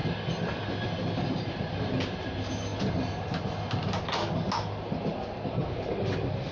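Steady running noise of a moving passenger train heard from inside a carriage, with scattered clicks and two sharp knocks close together about four and a half seconds in.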